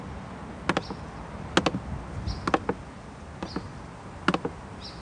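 Slow footsteps on bare wooden floorboards, six steps about one a second, each a quick heel-and-toe double knock, with faint short high squeaks between some steps.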